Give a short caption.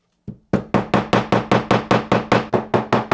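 Small leatherworking hammer tapping a stitched leather piece on a hard block: one light tap.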